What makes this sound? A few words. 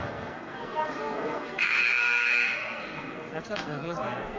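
scoreboard horn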